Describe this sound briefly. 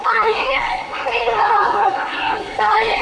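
A group of teenage girls chanting and shouting together, with laughter mixed in, in a dance rehearsal.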